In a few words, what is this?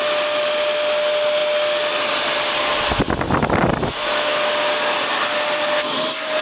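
vacuum cleaner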